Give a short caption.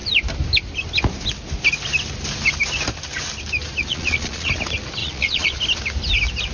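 A brood of young chicks peeping nonstop.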